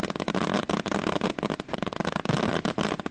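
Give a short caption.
Aerial fireworks display: a dense, unbroken barrage of shell bursts and crackling.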